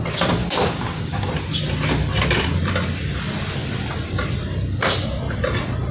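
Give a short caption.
Hard plastic fairing panels of a Kymco Super Z 125 scooter being pushed and worked into place by hand: a run of plastic clicks and knocks.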